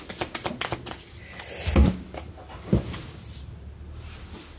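Oracle cards being shuffled by hand: a quick run of flicking clicks in the first second. Then two sharp knocks about a second apart, with a little rustling.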